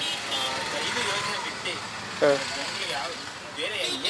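Street ambience of passing traffic with faint background voices, and a man's short 'haan' about two and a half seconds in.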